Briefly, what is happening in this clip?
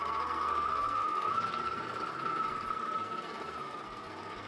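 Juki MO-1000 serger running at speed, stitching a test 3-thread rolled hem on fabric.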